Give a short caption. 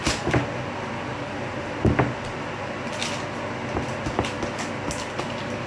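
Hands pressing and working dough in a glass baking dish: scattered soft taps and rustles.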